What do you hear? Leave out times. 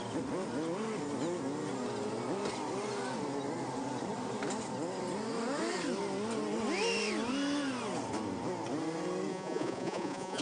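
Engine revving up and down again and again.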